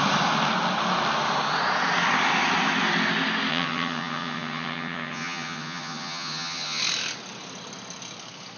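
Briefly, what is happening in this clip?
A pace truck running on a speedway track, heard from inside its cab: engine and road noise.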